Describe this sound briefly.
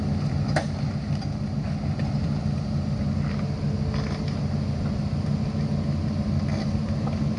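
Hitachi ZX210 excavator's diesel engine running steadily while the boom lifts.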